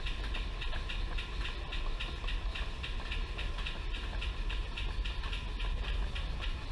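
Model horizontal single-cylinder steam engine running steadily, its flywheel turning and its cylinder beating with an even, rapid rhythm of about four beats a second.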